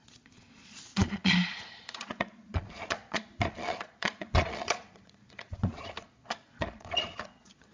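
Adhesive tape runner pressed and drawn across the back of a paper circle in short strokes, with paper being handled on a cutting mat: an irregular run of short clicks and rubbing scrapes.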